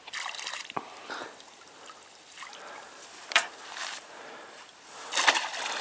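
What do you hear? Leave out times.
Square lift net on a pole being hauled up out of a river and let back down: water sloshing and trickling off the mesh.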